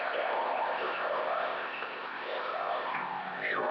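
Voices on CB radio channel 28, coming in by long-distance skip through the receiver's speaker over a steady bed of static hiss. The talk runs on with little that can be made out, and some rising, warbling sweeps near the end.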